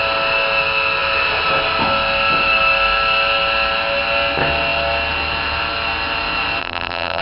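Sky-Watcher SynScan AZ GoTo mount's electric servo motor whining steadily as it slews the telescope tube in altitude, with a few faint ticks from the drive.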